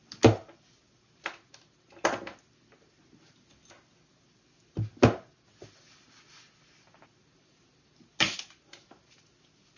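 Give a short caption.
Scattered clicks and knocks as a small brushed DC motor and a soldering iron are handled and set against a wooden workbench while wire leads are soldered to the motor's terminals. The knocks come at irregular intervals.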